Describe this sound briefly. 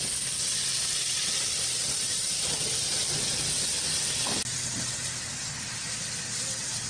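Steam hissing loudly from Victorian Railways J class steam locomotive J515 standing at a platform.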